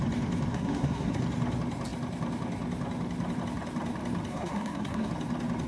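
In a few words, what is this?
engine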